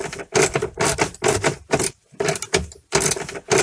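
Ratchet wrench with an 8 mm socket clicking in short runs, two or three a second, as it backs out the bolts holding the instrument cluster.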